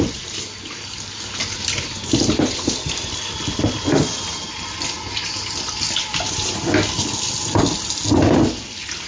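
Kitchen tap running water onto peeled potatoes in a stainless steel mesh strainer, splashing as they are rinsed and turned by hand, with several sudden louder splashes along the way.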